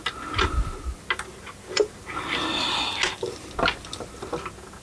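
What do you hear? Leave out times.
Small irregular clicks and ticks of metal and plastic parts handled by hand as a desoldering iron's handpiece is taken apart to remove its heater.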